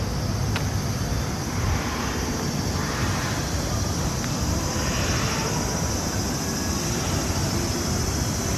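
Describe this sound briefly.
A steady, high-pitched chorus of insects shrilling, over a low background rumble.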